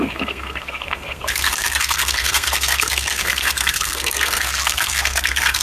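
Water trickling steadily into a soil test kit's tube, starting about one and a half seconds in, after a brief handling knock right at the start.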